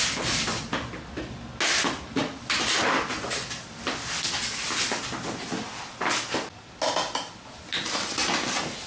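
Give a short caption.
Hands unpacking a flat-pack shoe rack: the fabric shelf cover and plastic-bagged parts rustling and crinkling against the cardboard box, with a few light knocks.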